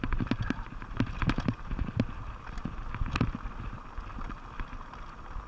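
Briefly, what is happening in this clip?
Plus-size mountain bike (Fuji Beartooth 27.5+) descending fast on a dirt trail: steady tyre rumble and wind noise.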